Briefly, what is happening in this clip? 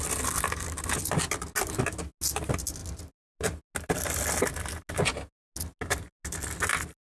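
Hand screwdriver turning screws into a plastic enclosure, with stretches of scraping as the screws are driven, and irregular clicks and knocks as the box is handled and turned over.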